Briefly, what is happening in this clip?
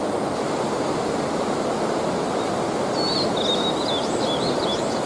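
Male blue-and-white flycatcher singing.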